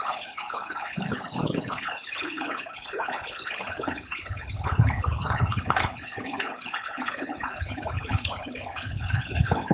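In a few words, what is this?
fish splashing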